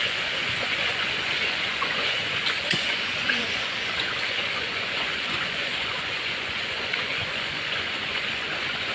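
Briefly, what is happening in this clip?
Shallow creek water trickling over stones, a steady soft hiss, with a few sharp clicks and knocks scattered over it.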